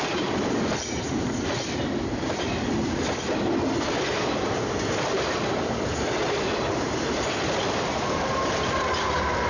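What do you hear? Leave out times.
Double-stack intermodal freight train passing close by at speed: a steady, loud rumble and rattle of steel wheels on the rails, with a regular clickety-clack as the well cars' wheels cross rail joints.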